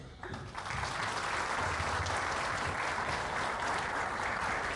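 Audience applauding at the end of a talk: the clapping builds up within the first second and then holds steady.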